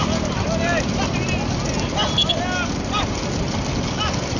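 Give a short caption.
A pack of motorcycle engines running close together, with men's shouts and calls rising over them again and again.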